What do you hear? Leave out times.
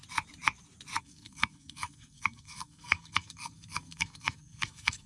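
A kitchen knife slicing through a small ingredient on a thick round wooden chopping board.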